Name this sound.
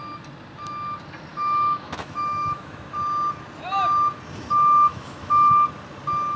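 reversing alarm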